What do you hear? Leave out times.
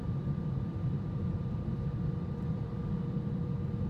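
Steady jet airliner cabin noise from a window seat over the wing of an Air India Boeing: engines and rushing air during the descent to land.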